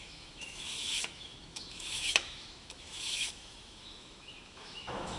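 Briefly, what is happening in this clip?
A baler's twine knife being rubbed back and forth on emery cloth in quick, repeated gritty strokes, honing the paint off and sharpening the edge.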